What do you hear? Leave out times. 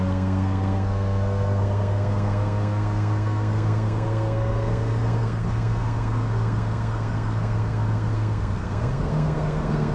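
Tuned 250 bhp diesel SEAT Ibiza engine heard from inside the cabin, driven hard, over steady road and tyre noise. Its note stays strong but steps up and down several times.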